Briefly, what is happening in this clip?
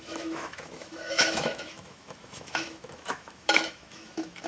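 Kittens scrambling in and around a cardboard box: many small knocks, scratches and scrapes of claws and paws on the cardboard and the wooden floor.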